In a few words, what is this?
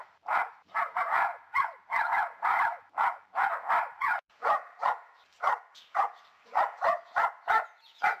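dog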